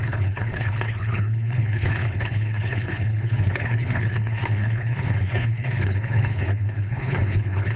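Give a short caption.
Off-road race vehicle's engine running hard at speed, heard from inside the roll-caged cockpit, with a steady low drone and constant knocks and rattles from the chassis crossing rough dirt.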